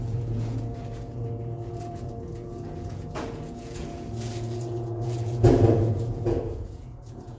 Sound effects > Other mechanisms, engines, machines
MACHElev-Samsung Galaxy Smartphone, CU Elevator, Doors Closing, Operating, Opening Nicholas Judy TDC
Elevator doors closing, operating and opening with beeps. Recorded at Short Pump Town Center.